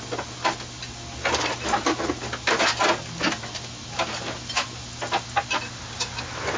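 Irregular metallic clicks, clinks and knocks of hand tools and parts as a riding mower's engine is worked loose for removal, some with a short ring. Under them runs a faint steady hum.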